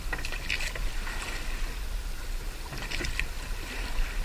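River water lapping and splashing in short bursts close to the microphone, over a steady low rumble of wind on the microphone.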